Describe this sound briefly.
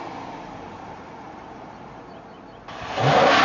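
2011 Jeep Grand Cherokee Overland's engine and exhaust blipped by the throttle, each rev climbing fast and falling back to idle. The revs come in groups of four, two and two, first at the tailpipes and later from inside the cabin.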